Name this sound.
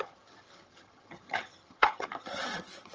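hammer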